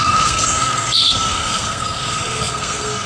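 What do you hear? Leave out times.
Natural field ambience.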